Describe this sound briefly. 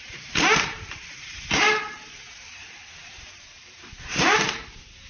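Pneumatic impact wrench run down the cylinder head bolts of a Mitsubishi 4D33 diesel in about fourteen short bursts, one bolt after another, with a steady hiss of air between them.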